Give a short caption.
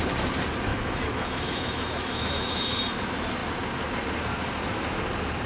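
Road noise of a moving vehicle in city traffic.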